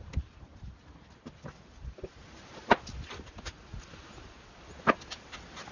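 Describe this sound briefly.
Heavy pressure-treated 2x12 boards being lowered down threaded steel rods and stacked, giving scattered sharp wooden knocks and metallic clinks as the drilled boards bump the rods and each other.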